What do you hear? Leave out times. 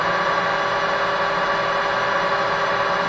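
Metal lathe running with a steady multi-tone whine from its spindle and gearing while it takes a light facing cut across a saw-cut bar end.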